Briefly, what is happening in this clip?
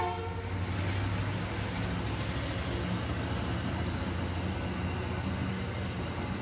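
Queensland Rail diesel locomotive's engine running loudly as it passes.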